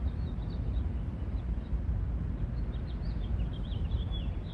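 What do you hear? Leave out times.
Street ambience.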